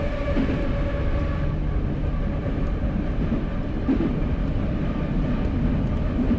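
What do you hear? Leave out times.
81-717 metro car running at speed through a tunnel, heard from inside the passenger car: a loud, steady rumble of wheels on rail, with now and then a clack from the track.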